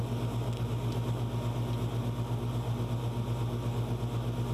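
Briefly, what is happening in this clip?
Air-conditioner condensing unit running with a steady hum from its compressor and condenser fan while it is being charged with refrigerant.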